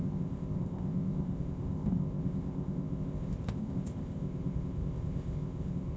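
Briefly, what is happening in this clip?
Interior running noise of a JR Hokkaido 789 series 1000 subseries electric train under way, heard inside the passenger cabin of a motor car: a steady low rumble of wheels on rail.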